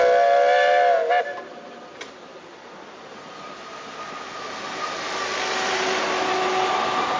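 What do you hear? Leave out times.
Narrow-gauge steam locomotive passing close under load, with loud, regular exhaust chuffs.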